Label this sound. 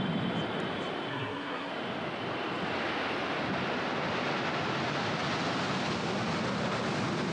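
jet engine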